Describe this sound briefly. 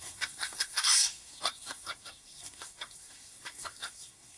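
Flock of domestic hens clucking, a quick run of short calls with a few louder, longer calls now and then.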